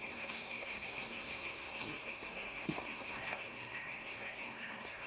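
Rainforest insect chorus: a steady high-pitched buzz over a lower, rapidly pulsing trill.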